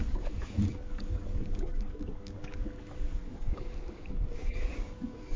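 Wind buffeting the microphone and water sloshing against an aluminium boat hull, with a faint steady hum and a few light knocks.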